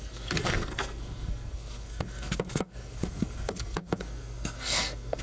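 A house door clatters shut, then scattered crunching footsteps on icy snow, with one longer crunch about four and a half seconds in.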